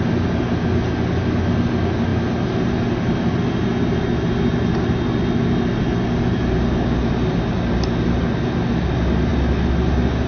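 Steady low mechanical hum of running machinery, with several level low tones under an even noise.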